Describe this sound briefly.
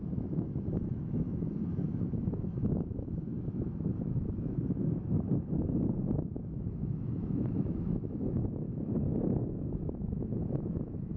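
Crop-duster airplane's engine running steadily on the ground, mixed with wind buffeting the microphone.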